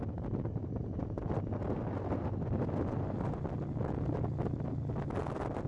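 Wind buffeting the microphone of a vehicle moving at road speed, a steady rushing noise with a low engine drone underneath.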